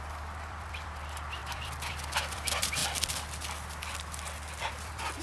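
A Vizsla's paws pounding on frosted grass as it gallops in: a quick, uneven run of footfalls, loudest about two to three seconds in, then thinning out, over a steady low hum.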